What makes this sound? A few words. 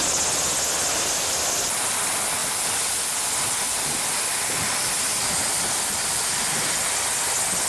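hiss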